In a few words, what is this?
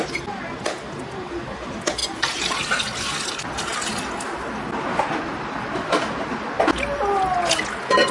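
knife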